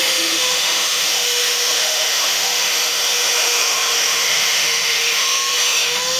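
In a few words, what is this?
angle grinder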